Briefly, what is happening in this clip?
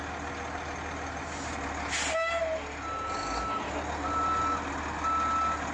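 Cummins ISC 8.3-litre inline-six turbo diesel of a Ford LNT8000 truck idling steadily.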